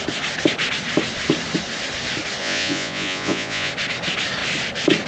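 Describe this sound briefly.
A cloth rubbing by hand over a round wooden board, soft and scratchy, with scattered small clicks.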